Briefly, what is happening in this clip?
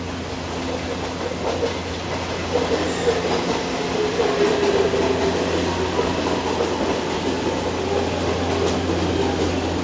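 Steady electrical hum of a stationary E257 series 5000 electric train at the platform.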